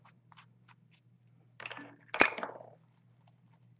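Crafting materials handled by hand on a tabletop, over a faint steady low hum. A few faint ticks come first, then a rustle, then a single sharp crackle with a short rustling tail about two and a half seconds in.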